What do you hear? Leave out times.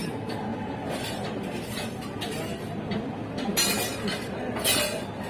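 Plastic Splendor speedometer housing handled and turned over in the hands: a few short, sharp clicks and clinks.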